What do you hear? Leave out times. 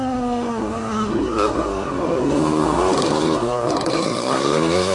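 Motorcycle engine revving up and easing off around a dirt track.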